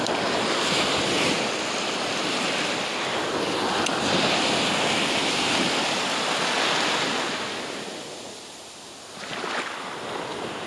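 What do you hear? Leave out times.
Surf breaking and washing up the beach, with wind buffeting the microphone.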